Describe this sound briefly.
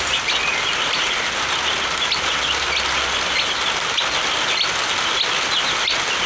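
A chick peeping in quick, short, high chirps over and over, with a few low clucks from the mother hen, over a steady hiss of heavy rain.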